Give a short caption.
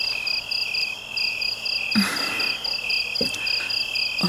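Crickets chirping in an even, pulsed trill.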